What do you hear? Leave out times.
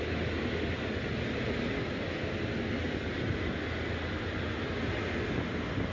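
Steady engine and road noise of a bus on the move, heard from inside the cabin, with passengers' voices in the background.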